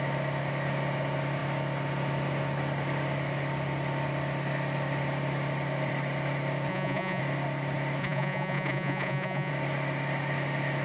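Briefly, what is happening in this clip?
Airport crash tender's engine running steadily under pump load while its roof monitor sprays foam: one constant low drone with an even hiss over it, unchanging throughout.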